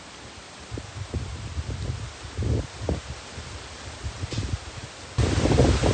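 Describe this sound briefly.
Wind gusting on the microphone and through palm fronds, with leaves rustling.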